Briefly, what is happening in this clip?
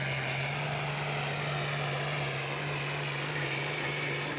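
Turbocharged International Harvester pulling tractor's diesel engine running flat out under load as it drags a weight-transfer sled.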